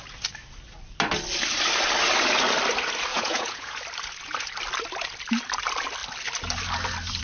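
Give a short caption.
Water splashing and sloshing in a large aluminium pot as minced mutton is washed by hand, with dripping and trickling as the meat is lifted out.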